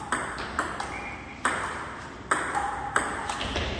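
Table tennis rally: the ball clicks sharply off the bats and table, about five hits roughly half a second to a second apart.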